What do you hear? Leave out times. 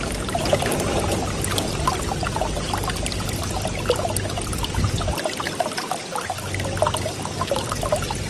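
A small stream trickling and babbling steadily.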